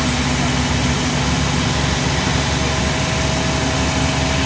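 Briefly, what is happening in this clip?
Scania K340EB coach with Irizar PB body driving along, its engine and road noise heard from inside the passenger cabin as a steady low drone.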